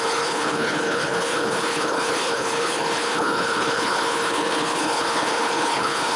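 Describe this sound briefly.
Handheld hot-air heat tool running steadily, a constant motor hum over the rush of blown air, drying wet acrylic paint on card.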